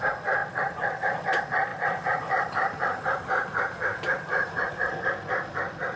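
Sound-equipped O scale Southern Pacific 4-8-0 Mastodon model steam locomotive chuffing steadily from its onboard speaker, about four to five chuffs a second.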